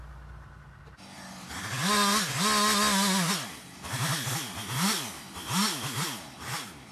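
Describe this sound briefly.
An engine revved hard in bursts.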